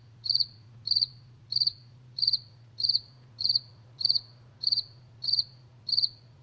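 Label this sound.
cricket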